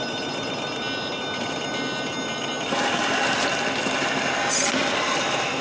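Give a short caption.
Radio-controlled rock crawler creeping over rock: its electric motor and drivetrain give a steady, thin high-pitched whine.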